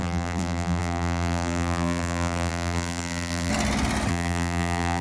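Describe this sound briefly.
Heavy diesel engines of dump trucks and a tracked excavator running steadily, with the level swelling a little now and then.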